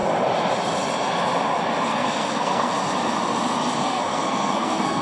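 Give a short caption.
Small model jet turbine engine of a radio-controlled F-2A scale jet running in flight.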